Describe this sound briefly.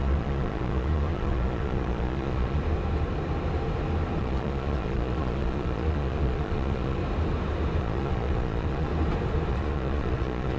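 Steady flight-deck noise of a Boeing 737 MAX 8 on the ground, its CFM LEAP-1B engines running at low power. The sound is a deep rumble with several steady tones over it, neither rising nor falling.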